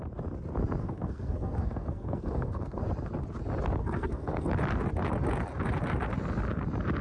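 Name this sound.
wind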